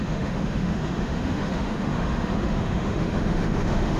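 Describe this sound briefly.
Train rolling along the track: a steady rumble of wheels on rail.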